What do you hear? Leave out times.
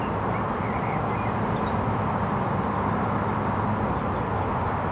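Steady outdoor background noise with faint, short bird chirps scattered through it.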